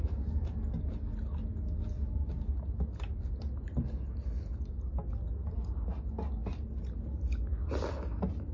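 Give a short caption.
Close-miked chewing and mouth sounds of dal and rice eaten by hand, with soft wet clicks throughout and a few sharper crunches, over a low steady hum.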